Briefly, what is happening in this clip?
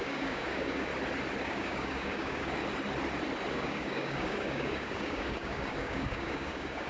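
Steady rumbling background noise of a covered railway station platform, with a faint steady high whine.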